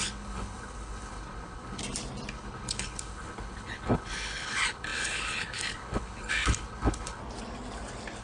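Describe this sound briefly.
Gloved hands working at a laptop's display panel to free the fixing strip that holds it in the lid.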